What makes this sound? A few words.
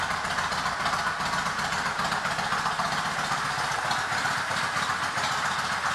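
motorcycle engine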